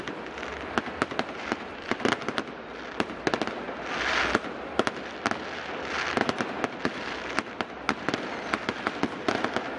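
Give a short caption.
Aerial fireworks bursting in quick succession: many sharp bangs with crackling between them, and a few heavier low booms.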